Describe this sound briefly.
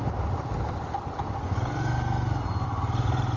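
Royal Enfield Himalayan's single-cylinder engine running while riding, mixed with wind noise.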